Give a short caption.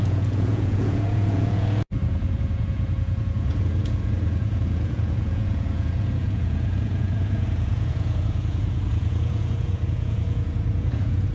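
V-twin ATV engine running hard under steady throttle while mudding.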